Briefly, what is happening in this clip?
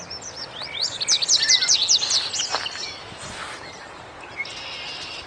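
Wild songbirds calling and singing.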